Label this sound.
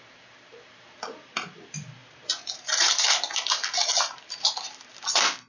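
card pack wrapper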